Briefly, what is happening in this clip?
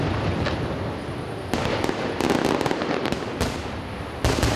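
Fireworks display: aerial shells bursting in repeated sharp bangs, one after another, over a continuous hissing wash.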